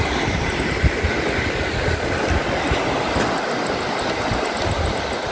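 Fast-flowing river water rushing steadily, with an uneven low rumble of wind buffeting the microphone.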